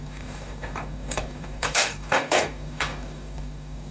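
Electrician's scissors cutting and snapping at the thin perforated sheet steel of a PC power-supply case: a quick cluster of about six sharp metallic clicks in the middle, the loudest about one and a half seconds in.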